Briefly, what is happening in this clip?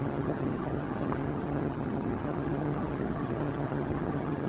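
A marker pen writing on a whiteboard: a run of short, scratchy strokes as a word is written out, over a steady low background hum.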